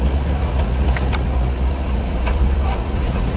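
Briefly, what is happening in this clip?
Tour boat's engine running with a steady low rumble, with a few faint clicks on top.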